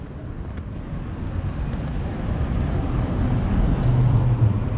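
A motor vehicle driving past, its noise growing louder to pass closest about four seconds in, with a low engine hum at the loudest point.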